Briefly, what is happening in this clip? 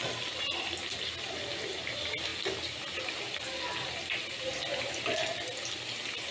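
Masala vadas (chana dal fritters) deep-frying in hot oil in a kadai: a steady bubbling sizzle, with a few faint clicks as a steel spoon turns them over.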